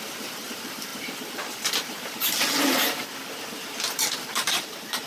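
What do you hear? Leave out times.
Ground pork sizzling in an aluminium wok, with a slotted metal spatula scraping and knocking against the pan in quick strokes as it is stirred.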